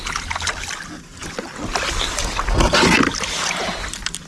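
Small knocks, clicks and rustles of fishing gear being handled aboard a plastic fishing kayak, as pliers are picked up, over a steady low rumble. A louder flurry of knocks comes about three seconds in.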